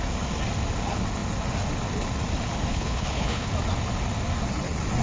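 Diesel forklift engine running steadily at a low idle-like pitch, holding the load. A short high hiss comes near the end.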